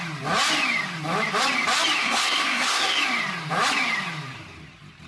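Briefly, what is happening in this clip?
Supercharged Kawasaki Ninja H2 inline-four revved in rapid repeated throttle blips while standing. A high supercharger whistle falls away as each rev drops.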